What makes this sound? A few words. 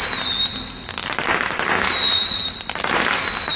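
firework cake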